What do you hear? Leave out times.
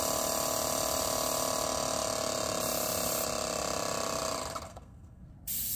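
Airless paint sprayer spraying.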